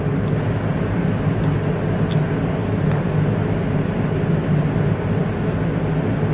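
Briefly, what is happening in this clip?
Steady low hum with a faint hiss, an unchanging background drone with no distinct sounds in it.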